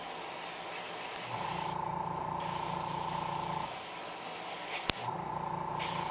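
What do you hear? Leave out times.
Airbrush spraying paint onto a fishing lure: a hiss of air that comes and goes as the trigger is worked.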